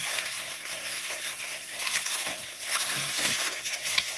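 Thin plastic packaging rustling and crinkling as a mailer parcel and its clear inner bag are opened and handled by hand, with irregular sharper crackles.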